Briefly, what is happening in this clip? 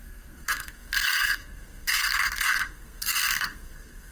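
Glass beads clicking and rattling against each other and the plastic of a bead box as they are picked through by hand.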